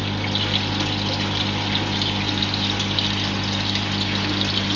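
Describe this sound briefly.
Reef aquarium's water pump humming steadily under a constant rush of trickling water from the tank's circulation.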